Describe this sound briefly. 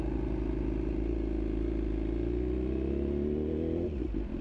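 BMW S1000R's inline-four engine accelerating hard through the gears.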